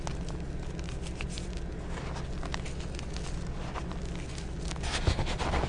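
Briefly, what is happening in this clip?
Hands crushing and digging through crumbled reformed gym chalk: dry, gritty crunching and crackling of chalk powder and chunks.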